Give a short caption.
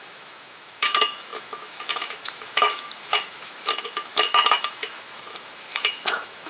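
Small metal screws and nuts clinking and rattling against the printer's frame plate as they are handled, in scattered sharp clicks that ring briefly.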